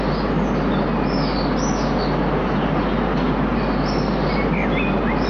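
Small birds chirping in short, scattered calls over steady background noise, the calls coming more often toward the end.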